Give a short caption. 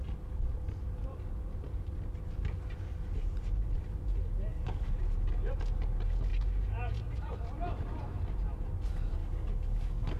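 Outdoor ambience of an amateur football match: faint, distant shouts and calls from the players over a steady low rumble, with a few scattered knocks.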